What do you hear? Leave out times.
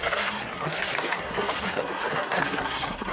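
A sea kayak moving through choppy sea: paddle blades splashing in and out and waves slapping and washing along the hull, heard close to the water. The splashing is continuous.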